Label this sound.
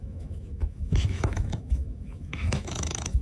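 cat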